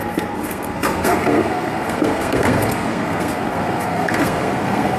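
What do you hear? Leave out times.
Sharp plastic clicks and knocks, several of them spread apart, as a truck side mirror's glass and its plastic holder are pried up off the mirror actuator and handled.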